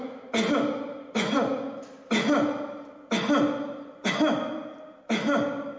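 A person giving deliberate coughs, seven in a row about a second apart, each short and sudden then fading, as a recorded sample for cough-analysis software that screens for COVID-19.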